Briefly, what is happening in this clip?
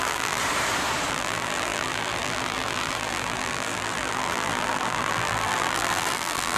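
Road traffic passing on a wet road: a steady hiss of tyres on wet pavement that swells several times as vehicles go by.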